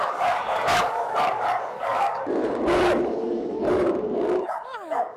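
Several dogs barking in quick succession, with a steadier held sound for about two seconds in the middle and high, falling yelps near the end.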